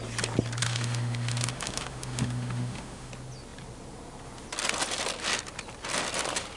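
Plastic release film peeling off a flexible solar panel's butyl adhesive backing, crinkling and crackling. Two rustling, scuffing stretches follow as the panel is handled. A low steady hum underneath stops about two and a half seconds in.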